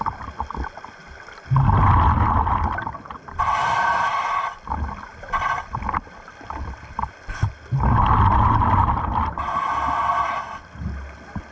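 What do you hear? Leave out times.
A scuba diver breathing through a regulator underwater.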